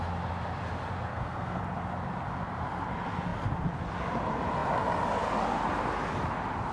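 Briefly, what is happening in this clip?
Road traffic at a street corner.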